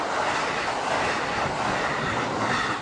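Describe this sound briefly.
Two Kintetsu electric trains pass the level crossing one after the other, their wheels clattering over the rail joints.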